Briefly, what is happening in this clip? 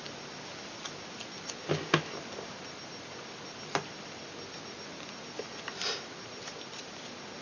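Paper stickers being peeled from their sheet and pressed onto planner pages: faint rustles and scattered light taps and clicks.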